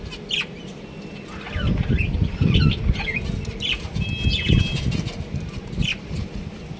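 Budgerigars chirping in short, scattered calls, with a couple of brief whistled notes near the middle. A low rumbling noise sits underneath from about one and a half seconds in and is loudest around the middle.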